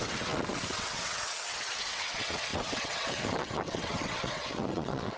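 Model aircraft engine noise at an RC airfield: a steady, loud rushing drone with no clear pitch.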